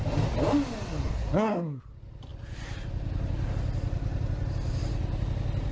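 Motorcycle engines idling at a standstill with a steady low rumble. About one and a half seconds in, a short, loud pitched sound rises and falls.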